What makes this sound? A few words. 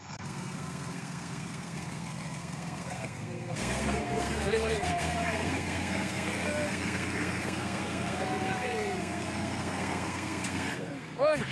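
truck engine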